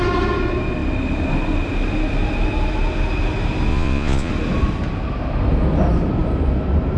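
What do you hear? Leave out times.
Paris Métro MF01 train at the platform.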